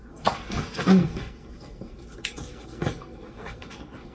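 Eating sounds at a table: chewing and seafood shells being cracked and peeled by hand, with a few small clicks and a brief hum-like sound about a second in.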